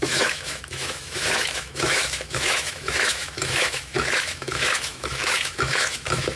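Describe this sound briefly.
Hands kneading glossy purple slime, with soft sticky clicks.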